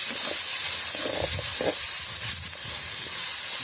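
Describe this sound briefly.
Sliced onions and curry leaves sizzling in hot oil in an iron kadai, with a steady high hiss. A long metal spatula stirs them, scraping and knocking against the pan in short sharp strokes.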